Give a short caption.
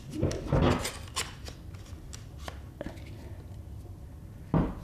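Scattered clicks and knocks of a Steadicam Merlin 2 stabilizer being handled as the camera is slid back on its stage and the rig is lifted and swung.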